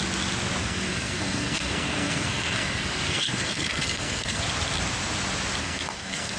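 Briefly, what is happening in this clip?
Small wood fire crackling and hissing under giant African snails roasting in their shells, with a few sharp pops.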